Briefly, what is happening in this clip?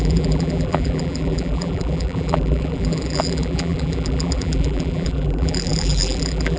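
Outdoor ambience by a pond.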